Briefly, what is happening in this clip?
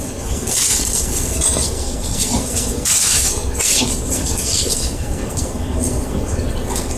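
A dog and a kitten playing on a wooden floor: short, irregular bursts of rustling and scuffling with a few sharp clicks, over a steady low hum.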